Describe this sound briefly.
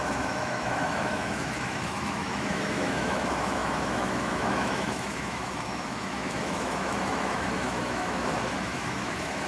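Dyson ball upright vacuum cleaner running on plush carpet.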